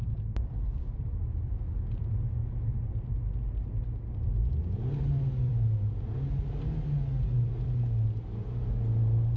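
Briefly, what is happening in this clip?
Volkswagen Golf MK5 GTI's turbocharged 2.0-litre four-cylinder and R32-style exhaust, heard from inside the cabin while driving: a steady low drone, quite quiet.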